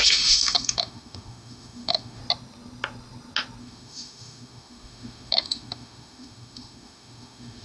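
A sheet of paper rustling as it is laid and slid on a light pad, then a few scattered light clicks of handling.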